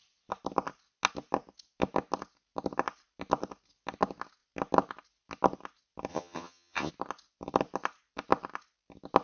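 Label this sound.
finger tapping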